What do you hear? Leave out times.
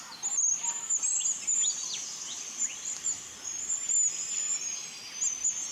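Morning chorus of many wild birds chirping and twittering in quick, high calls.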